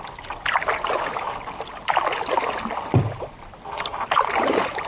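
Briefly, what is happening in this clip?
Canoe paddle strokes in calm water.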